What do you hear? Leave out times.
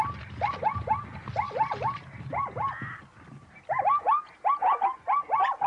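Zebra barking.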